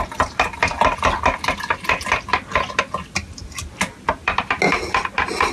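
Spoon stirring mango agua fresca in a glass pitcher, clinking against the glass in a rapid, even rhythm of several clinks a second.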